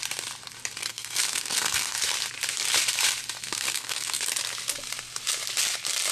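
Crinkling of clear plastic diamond-painting drill bags as a strip of joined packets is handled and shifted between the hands, many small crackles coming one after another.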